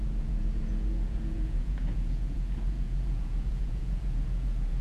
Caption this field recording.
small peninsula between river Rhein and Mülheim harbour. a cargo ship is passing downstream, wind in the trees, (Sony PCM D50, DPA4060)